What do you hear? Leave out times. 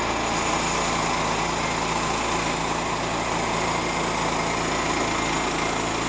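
Portable bandsaw mill running under load, its small engine working steadily while the band blade cuts through a log.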